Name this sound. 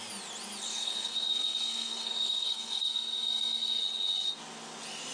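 electric drill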